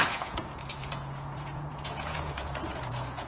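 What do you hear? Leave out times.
Hands scooping and pressing loose compost into a black plastic nursery pot while potting up seedlings, with scattered knocks and rustles of the pot and soil.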